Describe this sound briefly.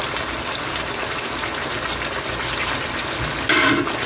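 Mutton pieces frying in oil in a karahi wok on high flame, sizzling steadily as they are stirred with a spatula.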